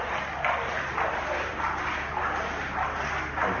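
Pool water splashing and sloshing as an infant is moved through it, in repeated swishes about every half-second or so.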